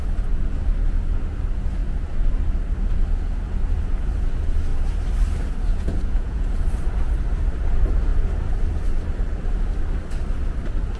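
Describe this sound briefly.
Steady low rumble with a light hiss above it and a few faint ticks.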